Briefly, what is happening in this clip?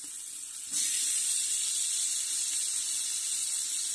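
Metal utensils clinking and scraping in an aluminium cooking pot.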